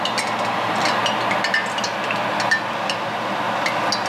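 Battered banana pieces deep-frying in hot oil in a wok: a steady sizzle with frequent sharp crackles and pops.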